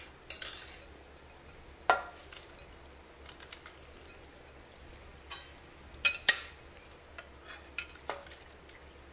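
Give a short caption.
Steel spoon clinking against a stainless steel pan and a glass bowl as cooked macaroni is spooned into simmering dal, a few sharp clinks scattered through.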